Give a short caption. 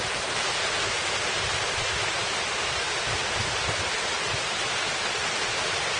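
Steady, even rushing of a mountain valley stream, unchanging throughout.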